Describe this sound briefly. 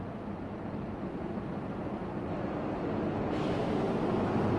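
Street traffic: a heavy vehicle's engine running.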